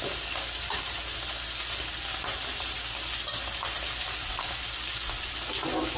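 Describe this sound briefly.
Pink salmon fillets searing in olive oil in a skillet: a steady sizzle with scattered sharp pops and clicks.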